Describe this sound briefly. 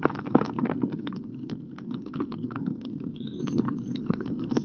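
Bald eaglet, nearly eight weeks old, wing-exercising on its stick nest.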